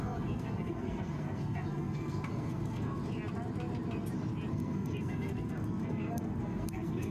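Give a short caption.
Cabin noise of a Boeing 737-800 taxiing after landing: the steady hum of its CFM56-7B turbofans at idle, with several constant tones. Faint passenger voices come through now and then.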